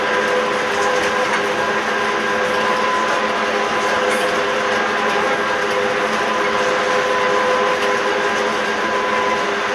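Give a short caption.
Tateyama Tunnel Trolleybus driving through the tunnel, heard inside the cab: the steady hum of its electric drive with several held tones, over tyre and tunnel noise.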